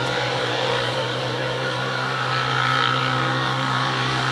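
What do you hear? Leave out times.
Can-Am Outlander Max 1000 ATV's V-twin engine with a Muzzy dual exhaust running at a steady pitch under way.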